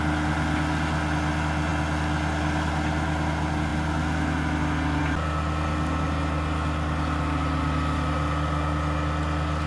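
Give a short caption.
Tractor engine running steadily.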